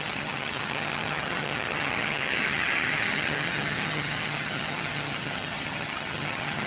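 Outdoor street noise: a steady low rumble, with tyre hiss from a vehicle passing on wet pavement that swells and fades midway. The sound cuts off abruptly near the end.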